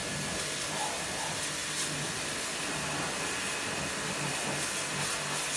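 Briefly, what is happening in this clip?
Eurofine electric high-pressure washer running: its 2 HP motor gives a steady hum under the hiss of the high-pressure water jet spraying onto a car's tyre, bodywork and the concrete floor.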